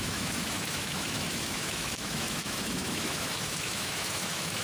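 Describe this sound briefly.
Steady thunderstorm rain, with water splashing on concrete, and rolling thunder.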